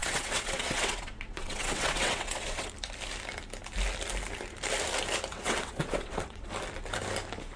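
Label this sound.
rustling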